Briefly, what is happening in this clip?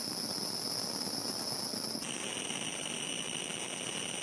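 Laser engraving machine running while it etches lettering into a stone: a steady rushing of fans and air with several high, steady whines on top.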